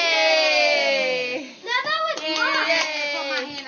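Family cheering "yay": one long drawn-out shout, then more cheering voices mixed with a few hand claps in the second half.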